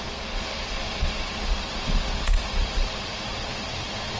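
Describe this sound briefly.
Typing on a computer keyboard in short runs of keystrokes, with a few louder single key hits.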